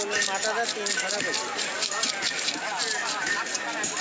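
Chatter of a busy fish market with a rapid run of sharp knocks and clicks as a fish is scaled and cut against an upright boti blade.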